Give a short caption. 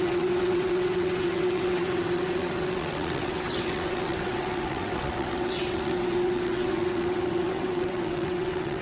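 PVC buckle plate extrusion line running: a loud, steady machine hum and hiss with a constant tone.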